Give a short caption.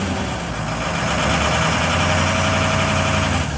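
2004 Ford F350 Super Duty's 6.0-litre Power Stroke V8 turbo diesel idling steadily.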